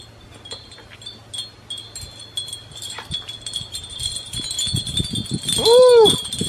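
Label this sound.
wind chime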